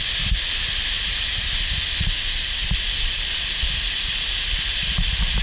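Steady hiss of a tall waterfall's water falling into its plunge pool, heard from across the pool, with a few soft low bumps.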